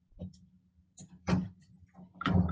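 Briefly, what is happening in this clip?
Marker writing on a whiteboard: a few short scratching strokes.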